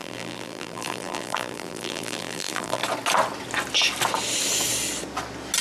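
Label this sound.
cutting board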